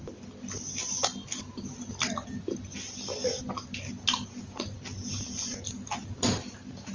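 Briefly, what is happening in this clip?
Close-up chewing and crunching of pani puri: crisp hollow puris biting and cracking at irregular moments between softer wet chewing.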